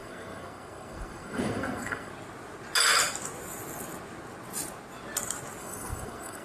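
Kitchen dishes and a spoon clinking as ingredients are handled, with one sharp clatter a little after two and a half seconds in and a few lighter clicks after it.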